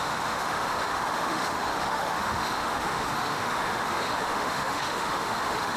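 Steady outdoor background noise with a few short, high bird chirps now and then.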